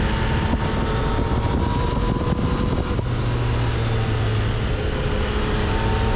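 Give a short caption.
Yamaha XSR900's inline three-cylinder engine through its stock exhaust, riding through curves: the revs keep rising and falling, with stepwise jumps in pitch as it changes gear, over steady wind noise. The exhaust has the smooth stock tone that the rider calls a sewing machine sound.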